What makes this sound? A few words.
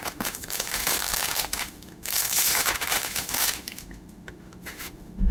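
foil wrapper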